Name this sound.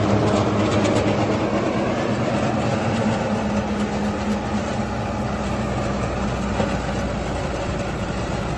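tractor engine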